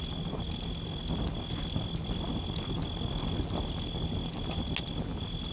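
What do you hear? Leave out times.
Wood bonfire crackling with scattered sharp pops.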